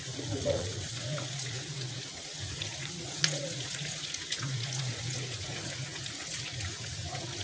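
Bofrot dough balls deep-frying in hot oil: a faint steady sizzle with small crackles, and one sharp click about three seconds in.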